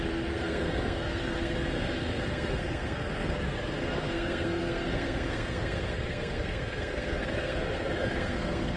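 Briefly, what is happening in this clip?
A Kawasaki Ninja R two-stroke single-cylinder engine fitted in a Yamaha 125Z motorcycle runs at road speed, with wind rushing over the microphone.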